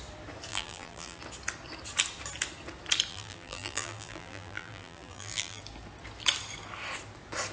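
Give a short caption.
Chopsticks clicking and scraping against a ceramic bowl, in scattered sharp clinks, with close-up chewing between them.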